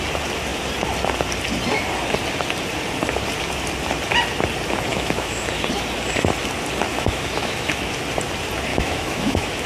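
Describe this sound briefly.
Steady rain falling, with sharp single drop taps scattered through.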